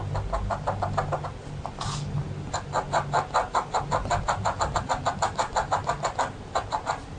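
Dip pen's metal nib scratching on paper in short, quick strokes as ink is hatched into a dark area, sparse at first, then a fast even run of about six strokes a second that stops near the end.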